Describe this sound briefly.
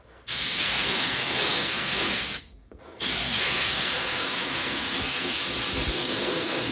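Air-fed spray gun spraying glue onto a door panel board and padding: a loud, steady hiss in four long runs, cut off cleanly each time the trigger is released.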